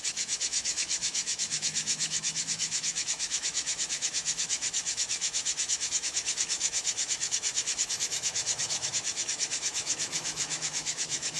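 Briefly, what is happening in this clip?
Hand-drill friction fire-making: a spindle with a semi-green fennel tip is twirled between the palms, grinding into a cedar hearth board in a steady, rapid rubbing.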